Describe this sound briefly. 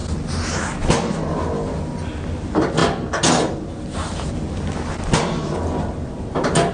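Rustling and shifting on a padded treatment table as a leg is lifted and moved, in several short clusters, with three single sharp clicks scattered through.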